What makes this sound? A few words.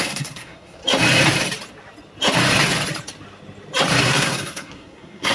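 sewing machine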